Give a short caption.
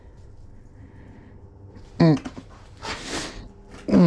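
A door of a small enclosure is pulled shut with two loud thuds.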